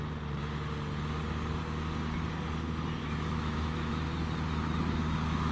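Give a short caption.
Farm tractor's diesel engine working under load in wet paddy mud, its pitch rising and falling as the load changes.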